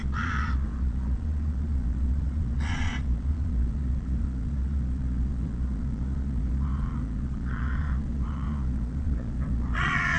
Luttons, UK - Ploughing ... with corvids ...
Ploughing ... with bird calls from rook ... carrion crow ... corn bunting ... pheasant ... open lavalier mics clipped to hedgerow ... there had been a peregrine around earlier so the birds may have still been agitated ...